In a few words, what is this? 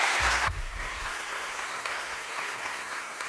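applause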